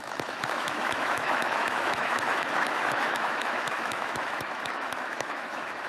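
Large audience applauding: a few claps, then within half a second a dense, steady ovation of many hands clapping that eases slightly near the end.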